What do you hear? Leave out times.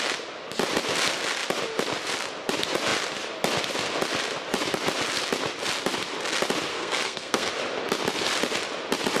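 Aerial fireworks bursting in a dense, unbroken barrage of rapid bangs and crackle.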